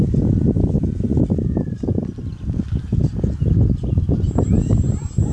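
Wind buffeting the microphone in a gusty low rumble, with the faint whine of an RC plane's electric motor passing and falling slowly in pitch.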